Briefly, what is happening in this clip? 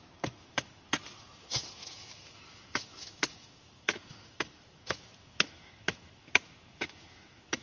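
Wood being chopped with a hand blade.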